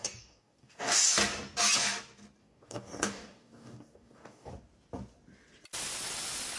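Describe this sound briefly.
Homemade steel quick-release cam hold-down clamp being lifted, moved and locked down onto steel sheet on a steel bench: a run of metal clanks, clicks and scrapes.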